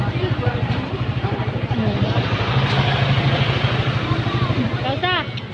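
A small engine running steadily with an even low throb, under faint talk. The throb thins out near the end.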